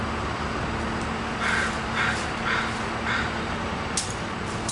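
A bird calling, four short calls about half a second apart, over a steady low background hum, with two sharp clicks near the end.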